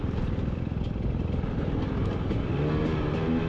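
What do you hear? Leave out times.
Off-road dirt bike's engine running under load on a trail.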